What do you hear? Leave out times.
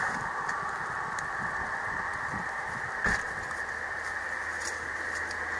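Steady outdoor background noise with passing vehicles.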